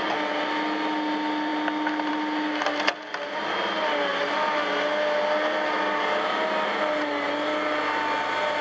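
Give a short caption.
Diesel engine and hydraulics of a Cat M316D wheeled excavator running steadily under load while it works a tree-shear head, with a pitched whine that wavers now and then.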